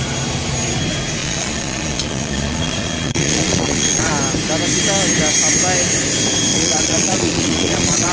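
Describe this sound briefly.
Steady low rumble of airport apron vehicle and aircraft engines, with passengers' voices in the background.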